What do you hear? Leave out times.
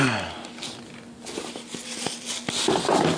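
Packaging being handled: plastic wrap crinkling and cardboard boxes knocking.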